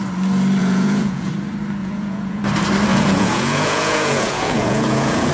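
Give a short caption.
Loud exhaust of a first-generation Chevrolet Camaro accelerating away, its engine pitch rising and falling repeatedly as it revs hard.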